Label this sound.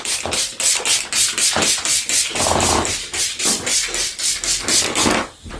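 spray bottle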